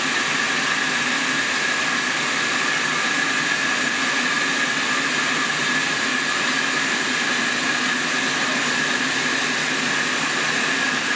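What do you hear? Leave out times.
Log band sawmill running: a steady machine whir with a high, even whine.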